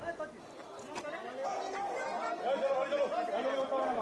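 Several people talking at once: overlapping chatter that grows louder in the second half.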